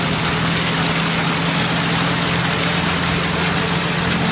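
Land Rover Series 4x4 engine running at a steady, unchanging pitch as the vehicle drives through flooded trail water, with a constant wash and splash of water around the tyres.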